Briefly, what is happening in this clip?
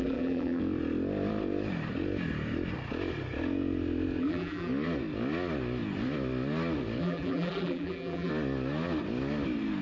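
Dirt bike engine, ridden, its revs rising and falling over and over as the throttle is opened and closed.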